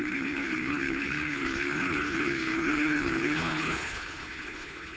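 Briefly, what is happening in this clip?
Motocross bike engine heard onboard from the rider's helmet, revving up and easing off again and again as the throttle opens and closes through the corners and straights, with two long hard pulls.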